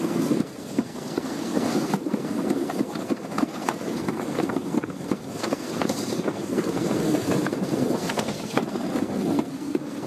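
Alpine slide sled running down its track: a steady rumble with many small knocks, with wind buffeting the microphone.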